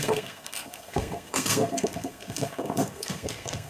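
Plastic Lego bricks being handled and pressed together: irregular light clicks and rattles, with one sharp click near the end as pieces are fitted onto the model.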